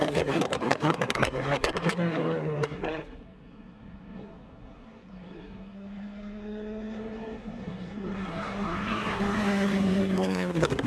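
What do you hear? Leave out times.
Rally cars' engines revving hard as several cars pass one after another, the engine note climbing and dropping in steps through gear changes, with rapid crackling from the exhausts on the loudest passes.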